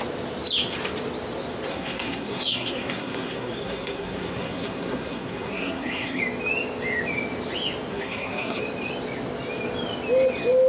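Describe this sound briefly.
Red-rumped swallows calling from a mud nest.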